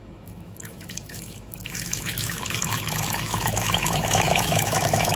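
A thin stream of clear liquid pouring into a bowl of thick sauce, trickling and bubbling. It grows louder from about two seconds in and stops sharply just before the end.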